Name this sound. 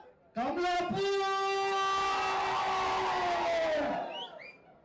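shouting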